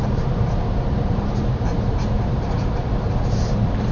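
Felt-tip marker writing on paper: faint, short strokes of scratching over a steady low hum.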